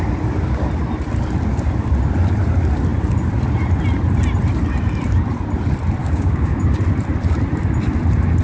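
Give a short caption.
Road traffic passing on a nearby multi-lane road: steady engine and tyre noise.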